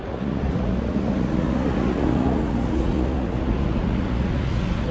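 City street traffic on wet asphalt: passing cars and a bus, a steady rush of tyres with a low engine hum underneath.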